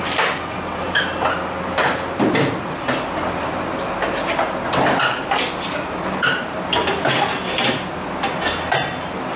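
Metal hand tools clinking and clattering in a steel tool-chest drawer as the drawer is slid open and the tools are searched through: a string of irregular sharp clinks.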